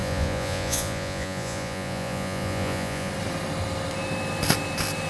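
Steady operating-room equipment hum; about three and a half seconds in, an electrosurgical generator's steady high activation tone starts, joined near the end by a run of sharp crackles from the electrocautery pencil on tissue.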